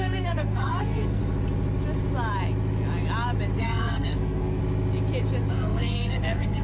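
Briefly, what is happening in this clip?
A steady low mechanical hum running throughout.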